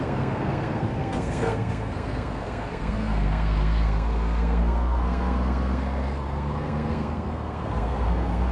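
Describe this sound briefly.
Steady city traffic noise.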